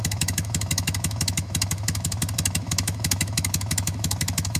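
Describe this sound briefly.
2002 Harley-Davidson Sportster XLH883's rigid-mounted, carbureted, air-cooled OHV V-twin idling with a steady, uneven beat.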